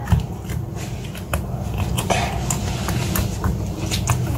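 Homemade slime being stirred in a bowl: soft scattered clicks and scrapes over a faint low hum.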